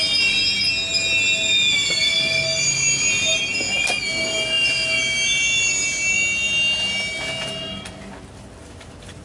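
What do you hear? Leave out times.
Steel wheels of a freight train's covered hopper cars squealing under braking as the train slows.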